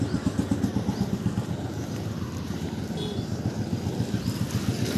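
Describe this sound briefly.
Motorcycle engine running at road speed with road and wind noise.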